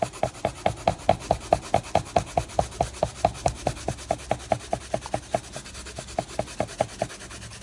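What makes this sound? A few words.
coloured pencil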